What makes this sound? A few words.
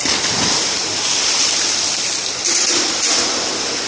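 dive splash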